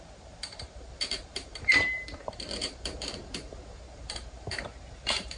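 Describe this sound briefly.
Caulking gun clicking irregularly as the trigger is worked and the plunger rod pushes silicone sealant out of the tube.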